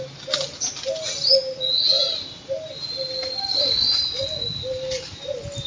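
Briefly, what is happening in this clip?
Birds calling.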